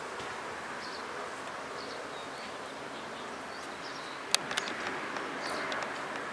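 Outdoor nature ambience: a small bird chirps short, high notes about once a second over a steady background hiss. Sharp clicks come about four and a half seconds in and again near seven.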